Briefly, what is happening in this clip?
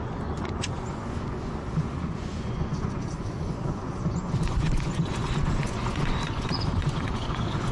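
Largemouth bass being played on a baitcasting rod and reel from a kayak: low rumble of wind and handling on the microphone, with a few sharp clicks.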